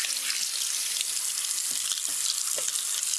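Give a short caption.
A kitchen tap running into a stainless steel sink, with water splashing off a perforated rangehood diffuser panel held under the stream and rinsed by hand. The hiss is steady throughout.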